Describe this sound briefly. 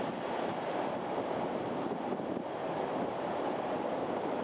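Road noise of a Jeep Wrangler LJ driving, heard from under the front axle beside the turning tyre.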